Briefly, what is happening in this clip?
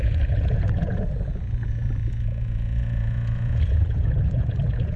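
Sound heard underwater beneath a boat's hull: a loud, steady low hum and rumble, probably from the boat's machinery carrying through the water, with scattered small clicks over it.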